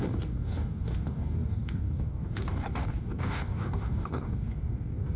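A rolled dry bag being handled and set onto a motorcycle's rear seat: scattered rustles and scrapes of its stiff fabric, with a sharp click near the end, over steady low background noise.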